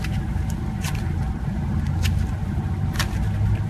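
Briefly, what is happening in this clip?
Thick slime being folded and squeezed by hand.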